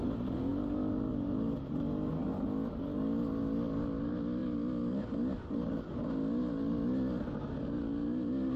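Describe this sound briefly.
Enduro dirt bike engine revving under load, its pitch rising and falling over and over as the throttle is worked.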